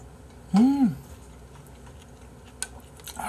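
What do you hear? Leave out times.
Close-up eating sounds from spicy seafood soup with rice: chewing and mouth noises, with small sharp clicks of a metal spoon against the bowl.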